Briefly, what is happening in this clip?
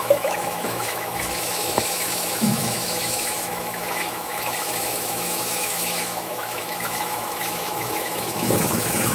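Water running steadily from a tap into a sink while someone washes their face with their hands.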